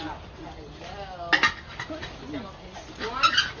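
Voices talking in the background, with a sharp clink about one and a half seconds in and a quick run of clinks and knocks near the end.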